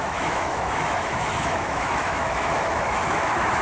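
GWR High Speed Train (Class 43 power cars with Mark 3 coaches) passing through the station at speed, close by: a loud, steady rush of wheels on rail and coach bodies going past.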